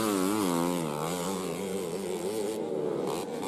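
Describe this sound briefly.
Small motorcycle engine revving as it is ridden, its pitch rising and falling again and again.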